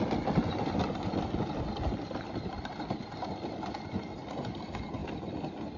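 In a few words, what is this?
ride-on toy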